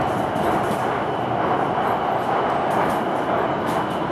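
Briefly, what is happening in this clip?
Shenzhen Metro Line 11 train running along the line, heard from inside the passenger car: a steady rushing noise of wheels on rail and air, with a faint steady high tone above it.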